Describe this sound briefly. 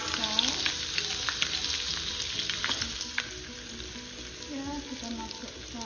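Sliced onion, garlic, ginger, chilli and lemongrass sizzling in hot oil in a wok, stirred with a wooden spatula that scrapes and taps against the pan.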